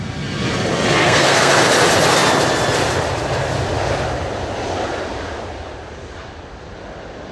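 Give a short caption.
Boeing 737-800's CFM56-7B turbofan engines at takeoff thrust.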